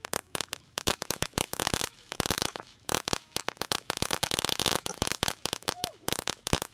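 Firecrackers going off on the ground in a rapid, irregular run of sharp cracks that stops about six and a half seconds in.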